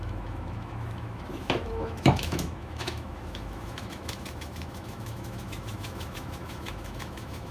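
Two sharp knocks about one and a half seconds in, then a spice mill being twisted: a long run of even clicks, about three a second, as the mince is seasoned with salt and pepper.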